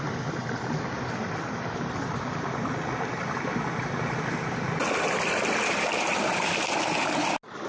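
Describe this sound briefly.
Running water.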